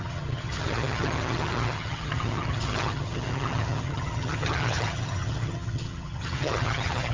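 Small waves washing on a sandy beach, a rough rushing sound that swells a few times, over a steady low hum.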